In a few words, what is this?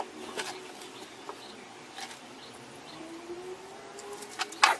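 cordless drill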